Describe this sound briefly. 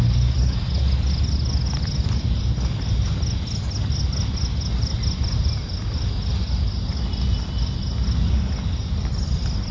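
Insects calling from the trees: a steady high-pitched drone and a rapid pulsing trill that comes and goes, over a steady low rumble.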